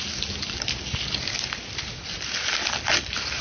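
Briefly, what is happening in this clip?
Glossy slime loaded with foam beads and sequins being squeezed and folded by hand: continuous crackling and crinkling with many sharp sticky pops and clicks.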